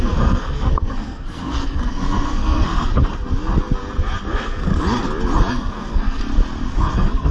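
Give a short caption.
Dirt bike engine heard from on board, revving up and down again and again at low speed, with other dirt bikes running close by.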